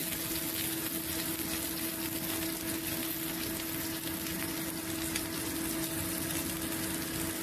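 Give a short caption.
Beef and bell-pepper kebabs sizzling steadily on a ridged grill, over a constant low mechanical hum.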